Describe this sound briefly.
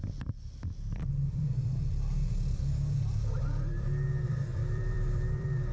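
A sport-fishing boat's engines running steadily underway with a low hum, joined by a steady whine.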